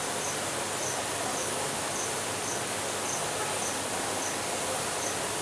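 A cricket chirping faintly, a short high chirp a little under twice a second, over a steady background hiss.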